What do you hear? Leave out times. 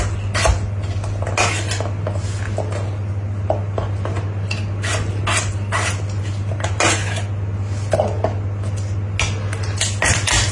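A chef's knife chopping potatoes on a wooden board, irregular sharp cuts.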